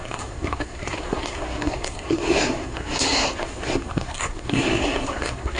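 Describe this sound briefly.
Close-up mouth sounds of biting and chewing a nori-wrapped sushi burrito, with wet chewing and many small crunchy crackles right through, over a faint steady low hum.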